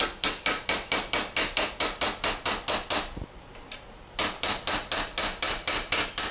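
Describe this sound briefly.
Hand tool work on a metal pedal-cluster part.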